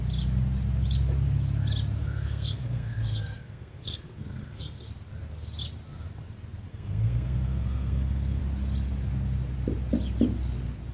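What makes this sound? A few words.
sparrow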